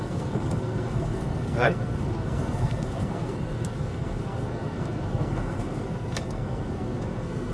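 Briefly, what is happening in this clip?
Steady low road and engine rumble inside a moving car's cabin at highway speed.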